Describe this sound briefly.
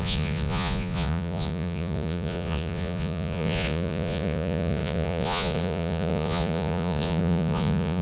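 Close-up chewing and biting of pepperoni pizza, with scattered short crunches and mouth clicks over a steady low hum.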